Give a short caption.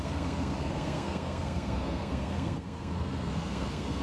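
Passenger hovercraft running across open water: a steady, loud drone from its engines and rear propellers.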